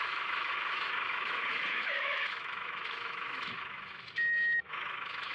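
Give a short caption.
Small electric motors of a DIY miniature tractor rig running with a steady high whine.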